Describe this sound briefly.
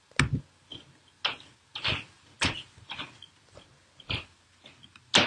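Clicks and taps on a Dell laptop's keyboard and touchpad, about a dozen, spaced unevenly, some with a dull knock.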